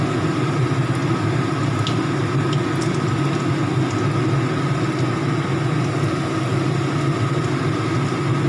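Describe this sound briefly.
Battered shrimp frying in hot oil in a pan: steady sizzling with scattered small crackles and pops, over a steady low hum.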